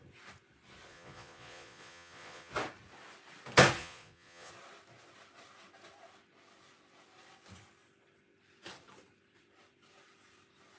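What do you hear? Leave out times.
A series of separate knocks and clatters, like cupboard doors, drawers or kitchen items being handled, with a faint rustling noise between them.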